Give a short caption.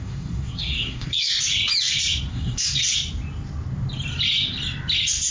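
Caged budgerigars and cockatiels calling.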